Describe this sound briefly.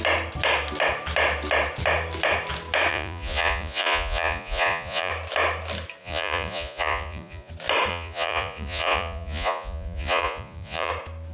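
Kitchen knife chopping onion on a wooden cutting board.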